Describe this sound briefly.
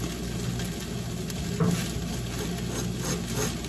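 Food frying in a hot pan on a gas stove.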